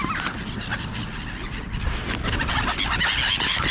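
A flock of black-headed gulls calling. A few scattered calls at first thicken into a dense chorus of overlapping cries about halfway through.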